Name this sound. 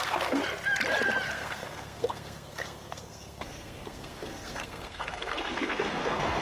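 water splashing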